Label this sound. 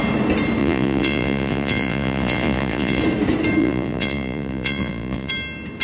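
passing train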